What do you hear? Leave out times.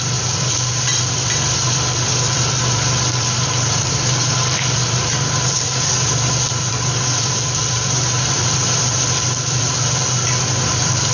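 Food sizzling steadily on a hot teppanyaki iron griddle.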